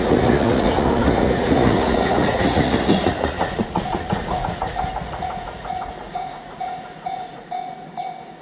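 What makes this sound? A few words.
level crossing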